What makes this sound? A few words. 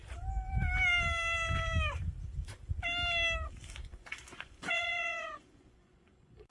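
cat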